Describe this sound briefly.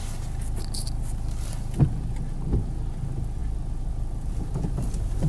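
Car running at low speed, heard from inside the cabin: a steady low engine and road hum.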